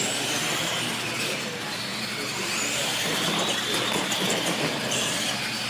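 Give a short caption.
Electric R/C monster trucks racing flat out, their motors whining with shifting pitch over the rush of tyres on a concrete floor, starting suddenly at the green light.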